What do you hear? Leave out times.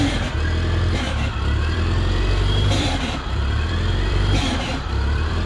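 A Flyer transit bus's Detroit Diesel Series 50G natural-gas engine running with a deep steady rumble.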